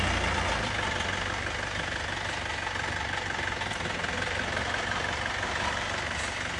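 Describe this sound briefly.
Swaraj Mazda flatbed tow truck's diesel engine running at low revs as the truck pulls slowly forward, its low rumble rising and falling a few times with the throttle.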